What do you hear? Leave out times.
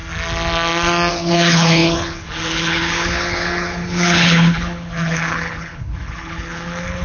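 Goosky S2 electric RC helicopter with a 3D-printed frame flying fast aerobatics: a steady high buzzing whine from its spinning rotor and motors.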